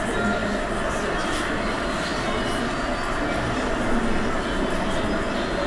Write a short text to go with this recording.
museum folkwang, essen: »eine einstellung zur arbeit«, videoinstallation von antje ehmann/harun farocki